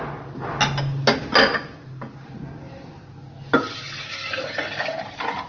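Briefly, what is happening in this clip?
Kitchen dishes being handled: knocks and clinks of glass bowls and a glass blender jar with its lid taken off.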